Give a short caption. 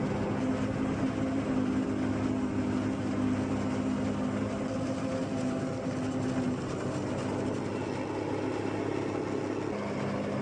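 Self-propelled forage harvester chopping maize, with tractors pulling tipping trailers alongside, all running at work.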